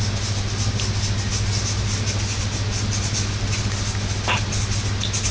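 Charcoal stick scratching on textured pastel paper in quick, short, faint strokes as the foreground is shaded, over a steady low hum.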